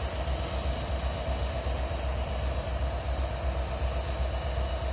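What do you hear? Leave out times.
Twin WDG4 diesel-electric locomotives with EMD 16-cylinder two-stroke engines working under load as they accelerate a goods train.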